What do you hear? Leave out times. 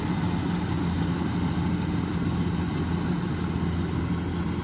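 Kubota DC-105X combine harvester running steadily as it cuts and threshes rice: a constant diesel engine hum under a dense mechanical whirr.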